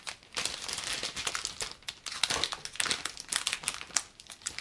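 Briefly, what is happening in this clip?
Clear cellophane bouquet wrapping being handled and pulled off the flowers: dense crinkling and crackling.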